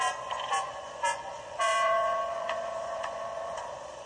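Steam engine whistles heard through a television's speaker: three short toots, then one long steady whistle lasting about two seconds.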